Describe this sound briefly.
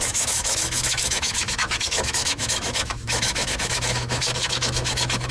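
An 80-grit sanding disc rubbed by hand over a fibreglass bumper in fast back-and-forth strokes, knocking down raised bits of the fibreglass.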